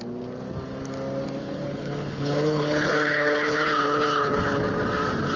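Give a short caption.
Spec Miata race car's four-cylinder engine held on the throttle, its pitch climbing slowly as the car slides around the skid pad.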